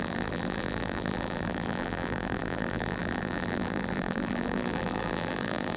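Electric brushless motor and propeller of an RC Piper Cub model plane whining in flight. The pitch dips about one and a half seconds in, then climbs, and the sound grows a little louder near the end as the plane comes closer.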